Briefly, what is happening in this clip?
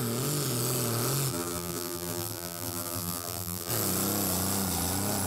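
Diesel engine of a green John Deere Super Sport pulling tractor at full throttle.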